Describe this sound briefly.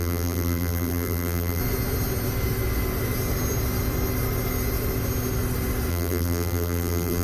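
Steady drone of firefighting aircraft engines heard from inside the cabin, with several steady tones in it.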